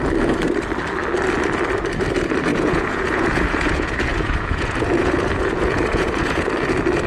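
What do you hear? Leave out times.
Steady riding noise from a Sherman electric unicycle on the move.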